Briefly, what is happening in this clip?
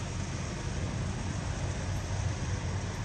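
Providence & Worcester freight train's diesel locomotives approaching and passing.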